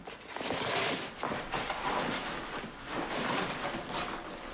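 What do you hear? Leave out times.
Supplies being handled and packed: plastic water bottles and other items rustled and knocked about, with three sharp clacks standing out.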